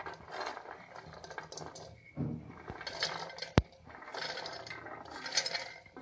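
Wild jackfruit (anjili) seeds swept by hand off a steel plate and tumbling into an earthenware pot of hot sand: faint, irregular scraping and rattling, with one sharp click about three and a half seconds in.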